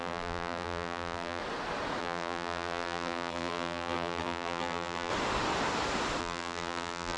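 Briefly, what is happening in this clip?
Ocean surf washing onto the beach: a steady rushing hiss of breaking waves that swells and eases slowly.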